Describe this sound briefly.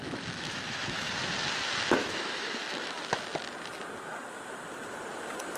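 Aerial firework shells bursting in about six sharp bangs.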